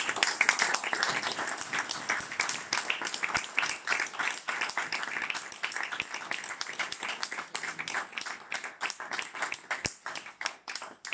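Audience applauding: dense, steady clapping that gradually thins out to scattered claps and stops near the end.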